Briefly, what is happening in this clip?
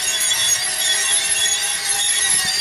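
2019 Case IH Magnum 380 RowTrac tractor's 8.7-litre six-cylinder diesel running under way with a Kuhn Aurock pneumatic seed drill.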